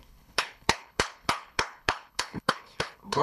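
One person clapping hands in applause, about nine slow, evenly spaced claps at roughly three a second, starting about half a second in. A man's voice comes in near the end.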